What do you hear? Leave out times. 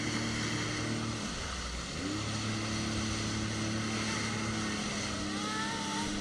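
Jet ski engine running at a steady pitch over rushing water and wind noise.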